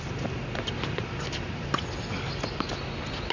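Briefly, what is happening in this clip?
Tennis rally on a hard court: sharp pops of racket strings hitting the ball and of the ball bouncing, with scuffing footsteps between them.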